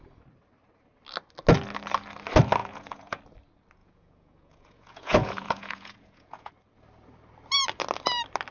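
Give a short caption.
A car tyre rolling over and crushing plastic and rubber toys: about seven separate bursts of crunching, cracking and popping with short pauses between them.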